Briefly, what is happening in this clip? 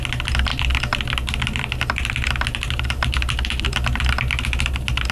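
Fast, continuous typing on a custom mechanical keyboard with an aluminium plate, heavily lubed JWK Lavender linear switches and GMK Cafe keycaps: a dense run of keystrokes.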